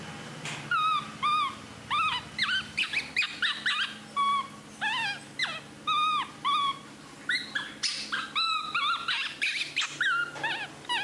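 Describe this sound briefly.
Baby macaque whimpering softly.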